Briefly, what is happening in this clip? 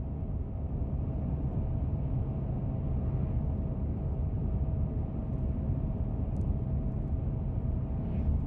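Car driving on a paved road, heard from inside the cabin: steady low engine and tyre rumble.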